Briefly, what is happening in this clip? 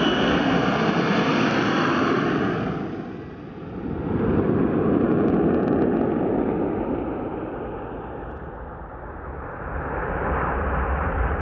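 An F-35's single F135 turbofan jet engine on landing approach.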